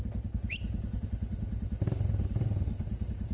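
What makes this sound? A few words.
ATV engine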